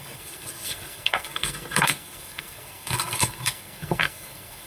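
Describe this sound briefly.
Light, irregular clicks and taps of small craft tools and supplies being picked up, moved about and set down on a desk during tidying up.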